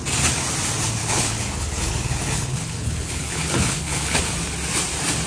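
Clear plastic wrapping rustling and crinkling in irregular bursts as it is torn open and pulled off a soft cushion.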